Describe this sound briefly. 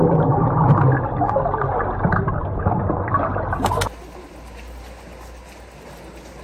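Heavy breathing through a centre-mount swim snorkel held right at the microphone, loud and rushing.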